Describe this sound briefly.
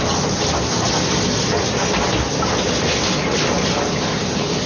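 Handheld shower sprayer running steadily, water spraying onto a small dog's coat and splashing into a bathtub.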